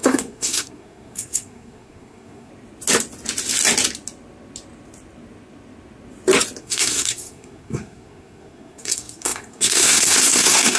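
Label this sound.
plastic bag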